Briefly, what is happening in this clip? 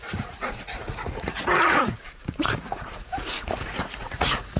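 A pack of dogs panting and moving about on a dirt path.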